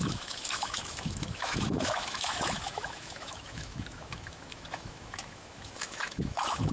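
Irregular splashing and sloshing of hands and feet working in shallow, muddy water, loudest about two seconds in and again near the end.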